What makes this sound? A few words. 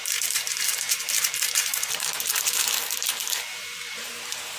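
candy packet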